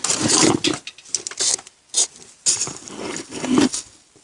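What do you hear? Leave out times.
Metal handling noise from a helping-hands soldering stand.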